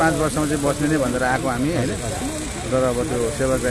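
A man talking in close-up, over a steady low engine hum.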